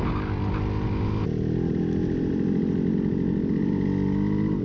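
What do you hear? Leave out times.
Motorcycle engine running under way, heard from the rider's seat, its note rising and falling as the bike changes speed.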